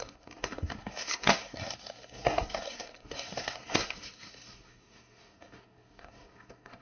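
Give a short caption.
Plastic shrink wrap being torn and crinkled off a trading-card box by hand.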